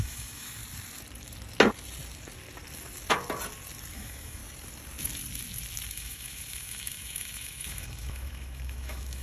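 A sandwich frying on a flat-top griddle, with a steady sizzle throughout. Two sharp knocks come about one and a half and three and a half seconds in.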